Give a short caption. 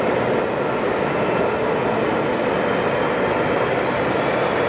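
7mm O gauge model diesel locomotives with DCC sound running past on the layout: a steady recorded diesel engine sound from their onboard speakers, mixed with the wheels running on the track.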